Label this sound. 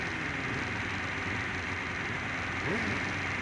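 motorcycle engine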